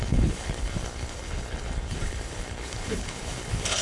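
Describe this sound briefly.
Airsoft gun fire.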